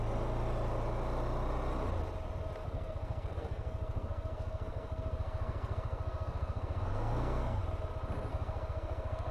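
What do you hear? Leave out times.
Motorcycle being ridden: a heavy low rumble of engine and wind noise.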